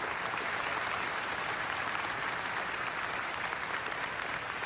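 Large crowd applauding, a dense patter of many hands clapping that eases off a little toward the end.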